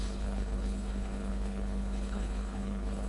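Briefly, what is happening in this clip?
Steady electrical mains hum, a buzz with many overtones.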